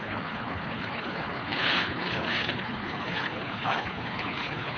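Steady city ambience heard from high up: a distant traffic rumble with wind on the phone's microphone, swelling briefly about two seconds in.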